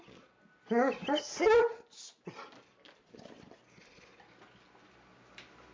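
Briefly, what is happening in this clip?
A large brindle dog making short, wavering vocal sounds: dog 'talking' to beg for treats.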